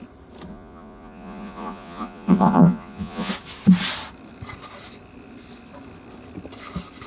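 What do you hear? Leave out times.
Wide Japanese chisel paring and scraping the inside edge of a small wooden box frame, most likely Japanese magnolia (hō) wood.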